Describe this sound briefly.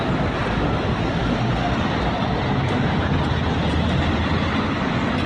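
Steady roar of outdoor urban background noise, like distant traffic or an aircraft passing overhead.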